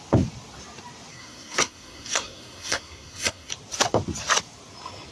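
Tarot cards being shuffled and handled by hand: a string of sharp card slaps and taps, irregularly spaced and coming quicker after the halfway point.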